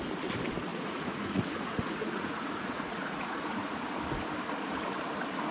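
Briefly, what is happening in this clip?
Shallow, rocky creek running steadily over stones.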